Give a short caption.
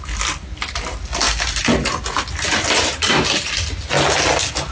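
Footsteps crunching and scuffing over grit and rubble on a concrete floor, in irregular clusters.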